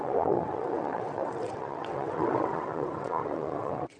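Wet white clothes being sloshed and squeezed by hand in a plastic basin of water, a steady splashing noise with irregular swells that stops abruptly at the end.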